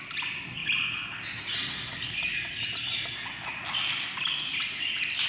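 A brood of baby budgerigar (parakeet) chicks calling together in a steady chorus of many short, overlapping high chirps: the begging calls of hungry nestlings.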